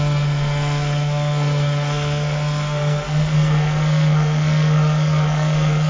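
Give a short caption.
Rapid release therapy device, a handheld vibration unit, buzzing steadily while pressed against a patient's upper back: one even hum with many overtones.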